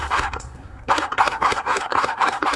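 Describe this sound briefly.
Airsoft rifle firing on full auto.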